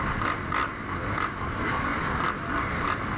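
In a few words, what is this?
dirt bike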